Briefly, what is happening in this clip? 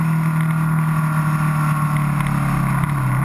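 Motorcycle engine running at cruising speed, heard from a camera mounted on the bike, its note rising and falling gently with the throttle.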